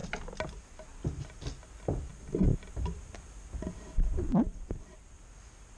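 Close handling noise: irregular small clicks, taps and knocks of something being touched and moved right by the microphone, as the camera is settled on the table. The loudest knocks come about four to four and a half seconds in, then only a quiet hiss is left.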